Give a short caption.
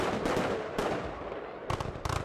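Lesli Titanium Blue 49-shot, 25 mm fan-cake firework firing shot after shot.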